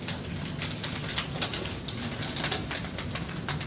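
Sheets of paper rustling and crinkling close to a podium microphone, in short irregular crackles over a low room hum.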